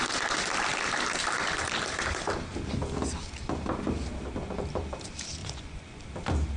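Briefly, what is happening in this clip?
Audience applauding after a talk.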